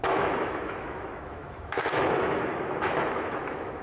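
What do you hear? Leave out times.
Heavy blasts from tank shelling echoing between buildings.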